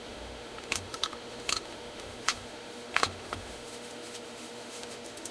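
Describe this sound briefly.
Light clicks and taps of a screwdriver and small metal parts on a wooden-bodied transitional hand plane as it is put back together, a few knocks louder than the rest.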